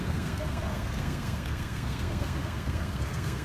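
Hot oil sizzling in a frying pan as egg-coated chicken sempol skewers go into it, over a steady low rumble of road traffic.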